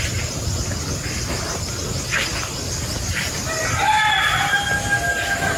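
A rooster crowing once, faintly, starting about four seconds in and lasting about two seconds, over a low steady rumble.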